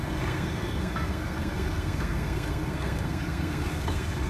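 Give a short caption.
Steady low rumble of outdoor street ambience.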